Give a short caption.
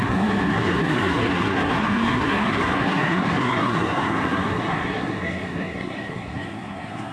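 PKP Intercity EP07 electric locomotive and its passenger coaches rolling along the rails.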